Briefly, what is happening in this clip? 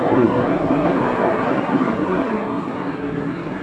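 Type 95 (Ho-Fu) tracked artillery tractor's engine running as the vehicle drives: a steady, rough, noisy drone.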